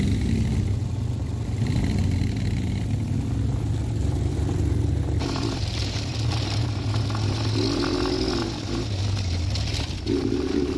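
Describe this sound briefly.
Quad bike engine running under way, its pitch wavering with the throttle.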